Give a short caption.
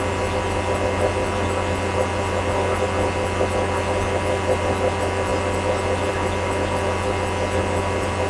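Steady electrical mains hum: a low drone with several fainter steady higher tones above it, unchanging throughout.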